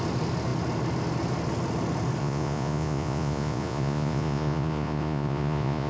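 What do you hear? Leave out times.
Fire engine's diesel engine idling: a steady low rumble with a faint hum.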